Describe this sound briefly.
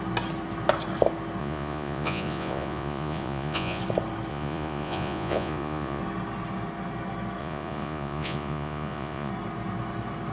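Fish fillets being tossed by hand in dry fish-fry breading in a stainless steel bowl.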